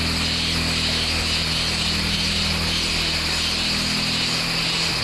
八仙橋, Emei Township, Hsinchu County - On the bank of the river
On the bank of the river, Cicadas sound, Sound of water, Traffic sound, Binaural recordings, Sony PCM D100+ Soundman OKM II
Hsinchu County, Taiwan, 1 November